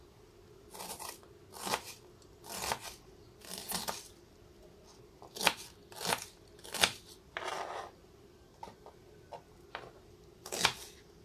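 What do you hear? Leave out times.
Kitchen knife cutting a red onion on a plastic cutting board.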